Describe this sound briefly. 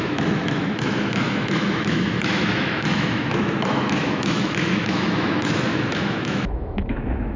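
Basketball bouncing on a gym floor.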